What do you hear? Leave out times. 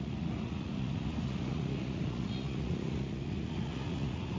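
Steady road traffic: motorcycles and cars driving past close by over the level crossing, their engines and tyres running together without a break.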